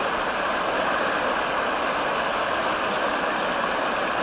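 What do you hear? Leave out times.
Flowing stream: a steady, even rush of running water.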